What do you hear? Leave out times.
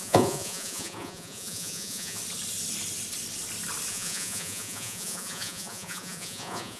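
Hand-held shower sprayer spraying water onto a wet cat in a grooming tub: a steady hiss and splash of water on fur and the tub.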